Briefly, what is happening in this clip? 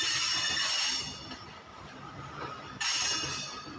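Freight train wagons moving on the rails, with about five loud bursts of high metallic squealing and clinking from the wheels over a steady low rumble.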